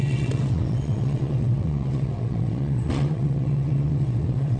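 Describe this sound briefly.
Busy street ambience.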